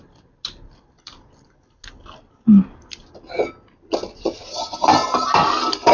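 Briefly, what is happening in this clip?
Close-miked crunching and chewing of crisp street food, with light clinks of a spoon against a dish.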